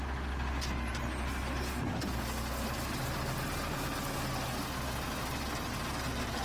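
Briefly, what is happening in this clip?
Garbage truck at work.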